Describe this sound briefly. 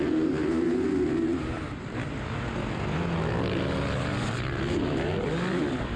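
Motocross bikes racing, their engines revving up and down again and again as they accelerate, shift and ease off through the track.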